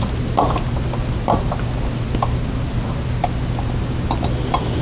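A few scattered light clicks, likely from a computer mouse, the two clearest about half a second and one and a half seconds in, over a low steady hum.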